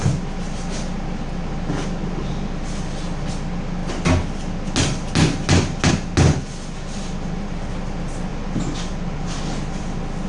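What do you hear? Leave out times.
Mallet blows tapping glued foam-board gunwale strips down onto a foam kayak hull.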